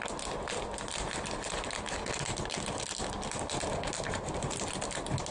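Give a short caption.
Close crinkling and rustling handling noise from gloved hands and a sleeve working right by the microphone.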